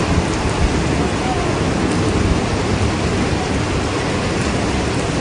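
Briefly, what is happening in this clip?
Heavy rain falling steadily.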